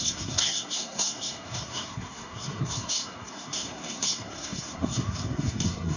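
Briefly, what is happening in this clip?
A spoon stirring in a steel tumbler, mixing sugar into yogurt lassi, with quick irregular clinks and scrapes of metal on metal.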